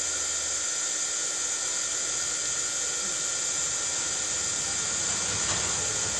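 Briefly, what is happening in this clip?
Steady whining hum of an industrial sewing machine's motor running idle.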